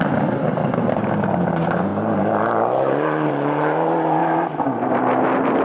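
Mitsubishi Lancer Evolution rally car's turbocharged four-cylinder engine at full throttle, passing close and pulling away. The engine note climbs for a couple of seconds, then drops at a gear change about four and a half seconds in, with many sharp pops and cracks throughout.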